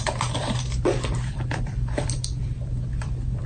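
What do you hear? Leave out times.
Small items being stuffed back into a small pouch by hand.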